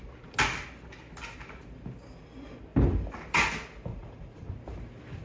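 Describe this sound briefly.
Work sounds in a small room: a few sharp knocks and clatters from boots and handled tools and buckets.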